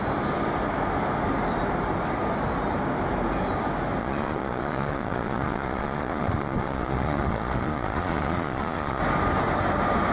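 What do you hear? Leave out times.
Distant diesel freight locomotive hauling a train of tank wagons: a steady low engine rumble.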